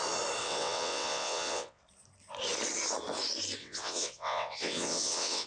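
A person slurping spicy pollack roe soup (altang) from a wooden spoon: one long slurp with a thin whistle in it, a short pause about two seconds in, then a run of quick slurps and sips.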